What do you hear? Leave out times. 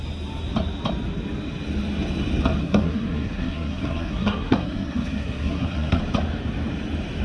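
Alstom Citadis tram running past on rails with a steady low rumble.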